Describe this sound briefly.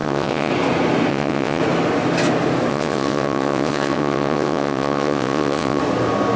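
Otis hydraulic passenger elevator with a HydroAccel controller.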